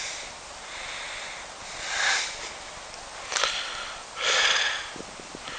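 A man's quiet breaths or sniffs close to the microphone, two soft swells about two seconds apart with a faint click between them.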